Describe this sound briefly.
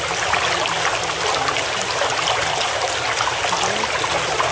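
Steady sound of flowing water, like a stream, holding an even level throughout: the nature-sound bed of a subliminal recording.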